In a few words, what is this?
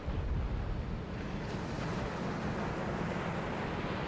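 ocean waves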